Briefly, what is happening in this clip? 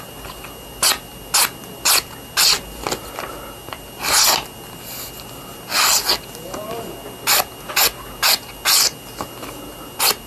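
A freshly resharpened convex-ground Nessmuk Nordhunter knife in CPR steel slicing thin strips from thick glossy paper.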